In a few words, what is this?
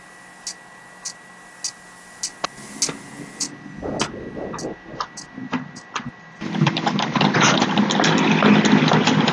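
keyboard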